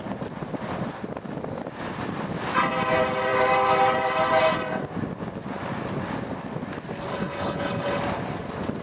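Distant locomotive air horn sounding one long blast of several notes at once, starting about two and a half seconds in and lasting about two seconds, over steady wind noise.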